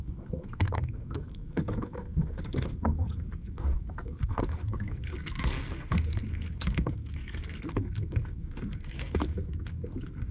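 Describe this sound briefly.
Small waves lapping and slapping against the hull of a drifting jet ski, with scattered short knocks and clicks of rod and gear being handled on board.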